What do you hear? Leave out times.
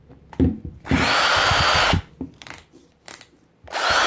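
Retrofitted DeWALT DW920 right-angle cordless drill/driver motor running off a Milwaukee M12 lithium battery, switched on and off in a series of trigger pulls.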